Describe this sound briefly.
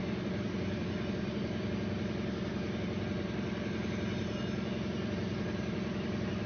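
Electric arc welding: a steady buzzing hum from the welding arc and machine.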